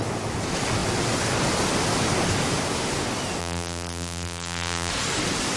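Ocean surf washing in: a steady rush of waves that eases about four seconds in, then swells again.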